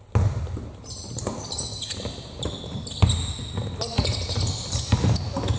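Basketballs bouncing on a hardwood court and sneakers squeaking as players run, with repeated sharp bounces starting a moment in.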